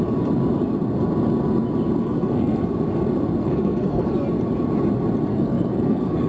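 Airbus A330-300 cabin noise heard from a window seat over the wing: the steady, deep rush of the jet engines and airflow, with a faint steady whine above it.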